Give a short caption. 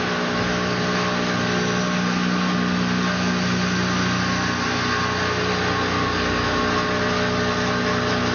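CNC milling machine spindle running while an end mill cuts 6061 aluminum plate: a steady, loud machining hum with layered tones.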